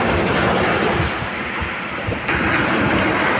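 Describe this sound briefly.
Small sea waves breaking and washing up onto a beach.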